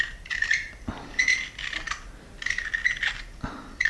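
Adjustable metal pipe reamer turned by hand inside a briar pipe bowl, its blades scraping the carbon cake off the bowl wall in a run of short scraping strokes, about two a second.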